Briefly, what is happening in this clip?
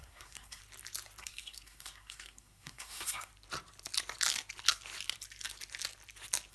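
A dog crunching and chewing hard scorched-rice crust (nurungji): a fast, irregular run of sharp crunches.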